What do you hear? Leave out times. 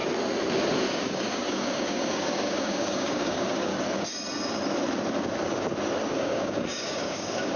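A Class 90 electric locomotive and its train of coaches running slowly through the station, a steady rumble throughout.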